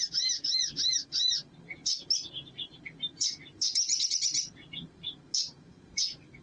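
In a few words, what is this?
sunbird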